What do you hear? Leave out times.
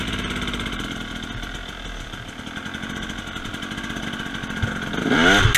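Husaberg TE300 two-stroke enduro engine running at low speed, its note rising and falling with the throttle, with knocks and clatter from the bike over rough ground.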